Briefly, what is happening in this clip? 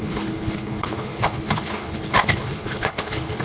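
Large kitchen knife chopping a cooked chicken on a plastic cutting board.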